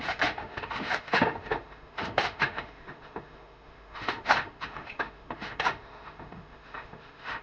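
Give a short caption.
Raw potato being pushed back and forth across the blade of a plastic V-blade mandoline slicer: quick runs of scraping cutting strokes, with short pauses between runs.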